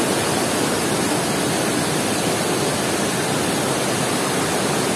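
Shallow stream rushing steadily over sandstone ledges at the top of a waterfall.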